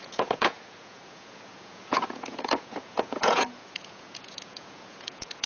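Plastic Lego bricks clicking and scraping as a homemade Lego sliding door is worked by hand: scattered sharp clicks and a short scrape about three and a half seconds in.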